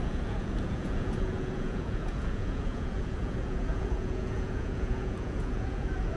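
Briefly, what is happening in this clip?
Steady low city rumble of traffic and urban hum.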